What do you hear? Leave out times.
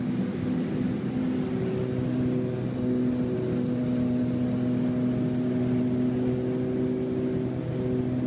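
Twin piston engines and propellers of a Beechcraft 58 Baron heard from inside the cabin.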